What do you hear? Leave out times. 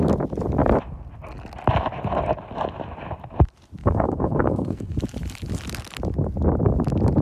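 Loose shale rubble crunching and rustling close to the microphone as things are handled and moved about on it, with a few sharp knocks.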